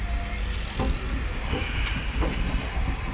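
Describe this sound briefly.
A vehicle on the move: steady engine and road noise with a heavy low rumble throughout.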